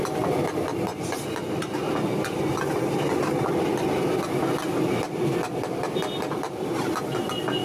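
A long-handled steel ladle clinking and scraping against a metal kadai as a thick curry masala is stirred, in many quick, irregular knocks.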